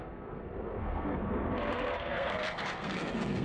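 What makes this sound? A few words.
jet aircraft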